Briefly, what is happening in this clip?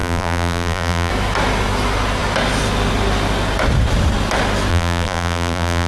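Writing on a board.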